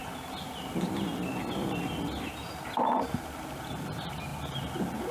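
Bengal kittens feeding together on raw minced beef. There is one short, loud kitten call about two and a half seconds in and a softer meow that rises and falls near the end, with faint birdsong behind.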